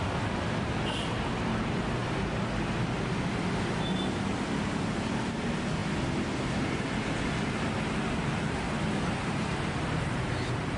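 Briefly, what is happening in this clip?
Steady road traffic noise from a busy multi-lane city avenue, vehicles passing continuously.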